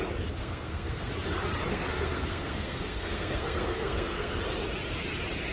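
Large waterfall close up: a steady rushing roar of falling water, heavy in the low end.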